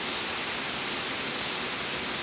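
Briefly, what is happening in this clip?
Heavy rain pouring down in a dense, steady hiss.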